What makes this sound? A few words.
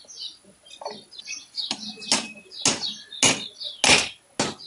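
crow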